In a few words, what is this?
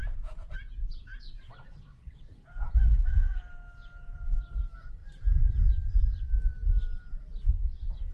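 rooster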